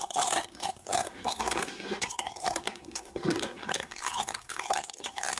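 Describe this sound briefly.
Close-miked eating of spicy marinated crab (yangnyeom gejang).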